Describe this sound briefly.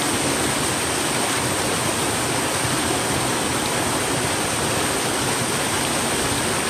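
Small waterfall spilling over rock ledges into a foaming pool: a steady, even rush of falling water.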